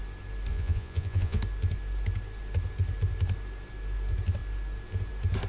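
Typing on a computer keyboard: a run of irregular keystrokes as a few words are typed.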